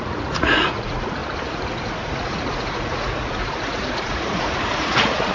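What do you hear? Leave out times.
Leafy wild tomato plants rustling and crackling as they are pushed aside and picked through.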